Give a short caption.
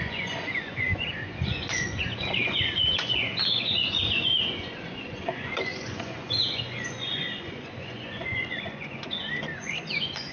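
Small birds chirping and singing, with a few sharp knocks of a chef's knife cutting through bacon onto an end-grain wooden cutting board.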